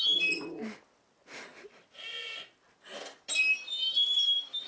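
Exercise bike squeaking as it is pedalled, in short high notes that repeat at the same few pitches. The squeaks stop about a second in and start again about three and a half seconds in, with a few short noisy bursts in the gap.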